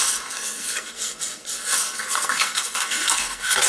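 Gift-wrapping paper rustling and crackling as it is pressed and rolled onto a cardboard tube, in a run of quick, irregular crinkles and rubs that grow busier near the end.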